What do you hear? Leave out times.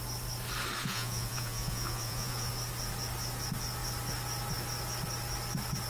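A steady high-pitched pulsing trill over a low steady hum.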